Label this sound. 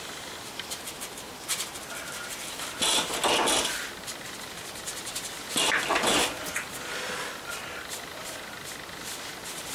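object handling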